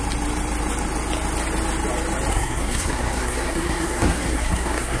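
Ambulance van's engine running at idle, a steady low hum, with people talking faintly in the background and a single knock about three and a half seconds in.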